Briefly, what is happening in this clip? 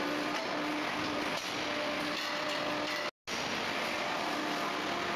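800-ton hot-forging hydraulic press running in a forging shop: a loud, steady mechanical din with a faint hum that comes and goes and a few knocks.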